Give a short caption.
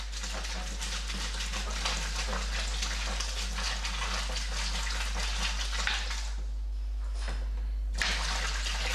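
Cold water gushing from a large plastic bottle into a plastic fermenter bucket, about 5 litres being added to the fermenter.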